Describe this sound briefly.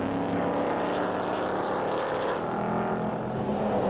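Cars accelerating hard past one after another, the first a Chevrolet Camaro.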